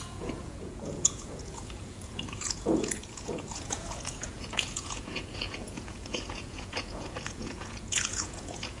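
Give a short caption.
Close-miked chewing and biting of luk chup, Thai mung bean paste sweets in an agar jelly coating.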